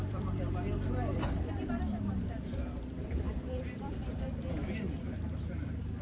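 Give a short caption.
Engine and road noise of a single-decker bus heard from inside the cabin.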